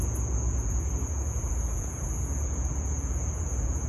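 Steady high-pitched insect chorus of trilling insects, pulsing briefly near the start, over a low rumble.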